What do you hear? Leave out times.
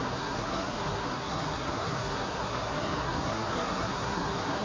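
A Finwing Penguin RC plane's electric pusher motor and propeller running steadily in flight, heard through its onboard camera with heavy wind rush over the microphone. A few constant tones sit in the steady noise.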